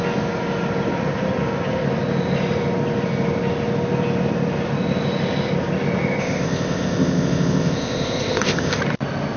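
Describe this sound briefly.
Steady road and engine noise inside a moving car's cabin, with a faint steady whine.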